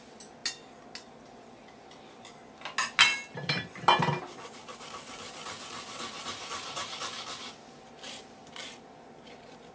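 Light clinks of metal chopsticks and a clatter of dishes being moved on a wooden counter, then fresh wasabi root rubbed on a grater, a steady rasping for about three seconds, followed by a few soft taps.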